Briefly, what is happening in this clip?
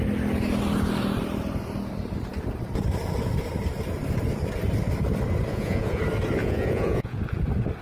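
Road traffic and wind rumble heard from a bicycle on a highway.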